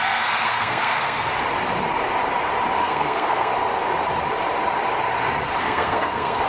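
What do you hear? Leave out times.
Yokohama Municipal Subway Type 10000 train running, its Mitsubishi IGBT-VVVF inverter and linear motors giving a steady high whine over the wheel and running noise.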